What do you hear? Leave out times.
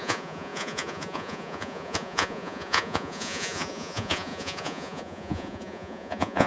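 Irregular light clicks and taps of a small screwdriver and spanner working the screws and nuts of a steel hinge on a clear acrylic sheet.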